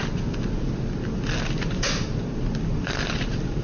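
A tarot deck being handled and shuffled: about four short, crisp swishes and flicks of cards, the strongest about two seconds in, over a low steady background hum.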